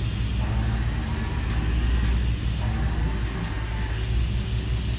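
RV hydraulic leveling-jack system running with a steady low hum as the jacks extend down onto their pads, just bled of air after new hoses were fitted.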